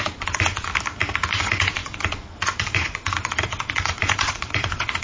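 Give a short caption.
Fast, continuous typing on a Keycool KC84 mechanical keyboard with Huano dustproof red linear switches and PBT OEM-profile keycaps: a dense clatter of keystrokes.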